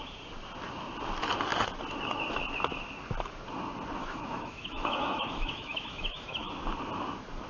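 Footsteps crunching through leaf litter and brush on a woodland trail. A bird sings short phrases of quick high notes that come back several times, and there is a brief brushing crackle about one and a half seconds in.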